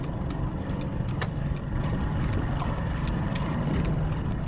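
Fishing boat's engine running steadily, a low rumble under a haze of noise, with scattered sharp ticks throughout.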